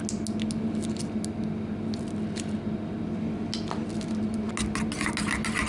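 Scattered light clicks and taps over a steady low hum. From about four and a half seconds in, a quick run of scraping clicks as a plastic spoon starts stirring sauce in a stainless steel bowl.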